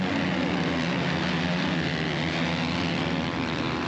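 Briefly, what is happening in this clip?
Several motocross bikes racing, their engines overlapping and revving up and down as riders accelerate through the turns.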